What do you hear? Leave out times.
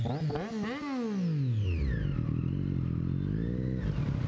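Sport motorcycle engines at close range.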